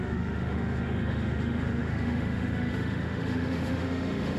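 Auto rickshaw's small engine running steadily as it drives along, heard from inside the open cab with road noise.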